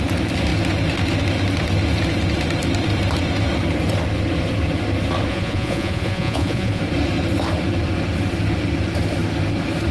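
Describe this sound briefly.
A steady fan-like mechanical hum throughout, with a metal spatula scraping and knocking against a steel kadhai at irregular moments as sugar is stirred into a dry, crumbly panjiri mix.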